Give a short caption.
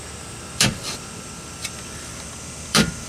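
About seven sharp clicks and taps, spaced unevenly, as a flathead screwdriver works the quarter-turn fasteners on a Honda Civic's aluminum engine undershield.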